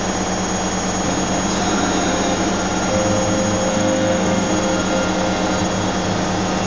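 Zanussi front-loading washing machine on its spin cycle, running with a steady whirring drone over a low hum.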